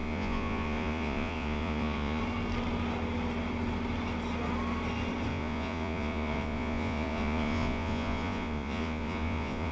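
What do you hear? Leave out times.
Steady engine drone and tyre noise heard inside a vehicle's cabin driving at motorway speed on a wet, slushy road, with a constant low hum throughout.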